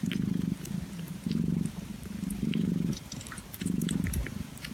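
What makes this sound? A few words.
cat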